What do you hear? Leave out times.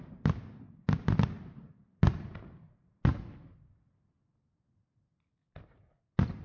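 Aerial firework shells bursting in a display: a few single bangs.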